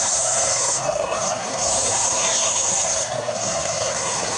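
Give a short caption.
Outdoor ambience on a grassy hillside.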